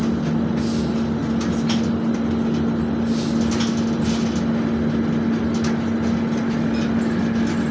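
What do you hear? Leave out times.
Alsthom TFS tram running along the line, heard from inside the passenger car: a steady running noise with a constant low hum and a few faint clicks.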